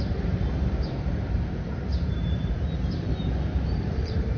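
Steady low background rumble, with a bird's short, falling chirps repeating about once a second.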